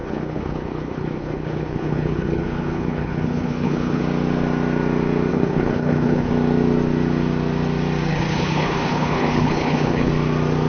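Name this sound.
engine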